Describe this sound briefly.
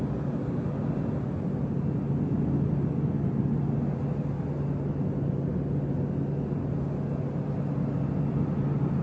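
Steady drone of a business jet's cabin in flight: engine and airflow noise with a steady low hum.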